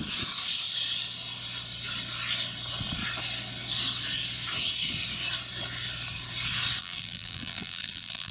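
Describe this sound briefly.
A steady hiss that swells and fades several times, over a constant low hum.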